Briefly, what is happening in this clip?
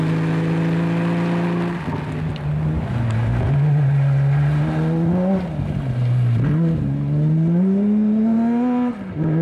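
Off-road race cars' engines revving hard.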